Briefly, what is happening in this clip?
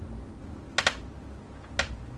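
Irregular light clicks and taps of hands handling an Xbox One console's internals.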